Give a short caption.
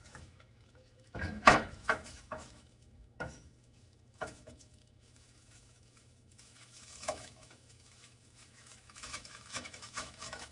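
A kitchen knife cutting through a stack of crisp, oil-roasted laver (gim) sheets on a wooden cutting board, with dry crackling and rustling of the seaweed. Several sharp knocks and clatters of the board and knife come in between.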